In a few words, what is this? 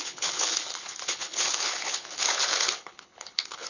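plastic bag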